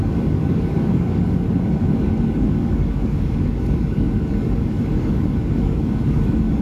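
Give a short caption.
Boeing 737-800's CFM56 engines heard inside the cabin over the wing.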